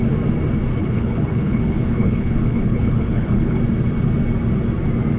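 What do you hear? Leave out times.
Steady low rumble of a subway station, with a thin, steady high whine above it.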